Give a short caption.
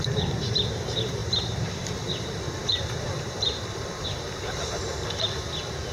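Small birds chirping.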